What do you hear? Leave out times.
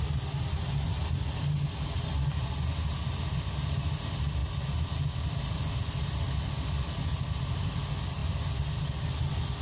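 Steady roaring rumble with a hiss from a gas-fired smelting furnace running hot, melting assay samples in a crucible.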